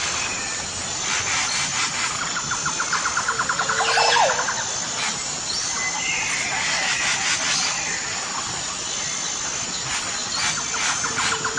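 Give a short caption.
Outdoor nature ambience: birds calling and trilling over a steady, high, pulsing insect chirr.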